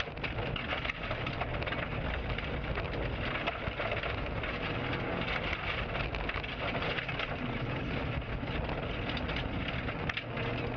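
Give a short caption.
Subaru WRX rally car driven hard on a gravel forest stage, heard from inside the cabin: the engine running at high revs under a constant clatter of stones and rattles against the underbody and bodywork.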